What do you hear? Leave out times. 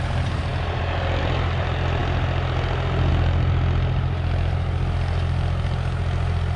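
Preet 955 tractor's diesel engine running steadily under load as it pulls a disc harrow through ploughed soil, a constant low hum.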